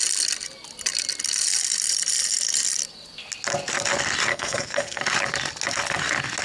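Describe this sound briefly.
Raw beef ribs being seasoned by hand.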